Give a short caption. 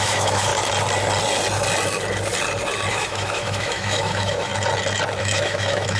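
Metal meat grinder running with a steady machine hum, its auger crunching and rattling as it crushes colourful wafer cookies fed into the hopper.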